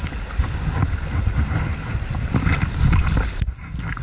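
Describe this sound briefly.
Turbulent river whitewater churning and splashing right around an action camera's microphone, with water and wind buffeting the mic in constant crackles.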